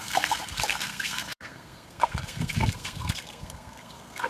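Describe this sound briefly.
Water splashing and trickling as a plucked chicken is dipped and swished about in a shallow ditch, in irregular splashes and drips.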